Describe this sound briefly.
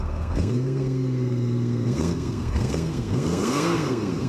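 A Honda Valkyrie's carburetted flat-six engine is being revved up and down over and over with the throttle, so it keeps running while its six carburettor float chambers refill after winter storage with the fuel tap closed.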